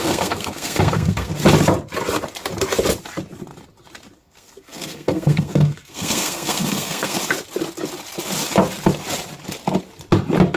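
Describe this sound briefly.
Unboxing an electric egg boiler: cardboard box flaps and plastic wrapping rustling and crinkling.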